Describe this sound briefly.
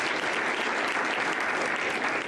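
Audience applauding.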